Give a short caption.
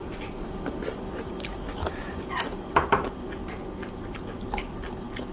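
Kimchi pancake batter sizzling in hot oil in a frying pan while a wooden spoon spreads it, with a few knocks of the spoon.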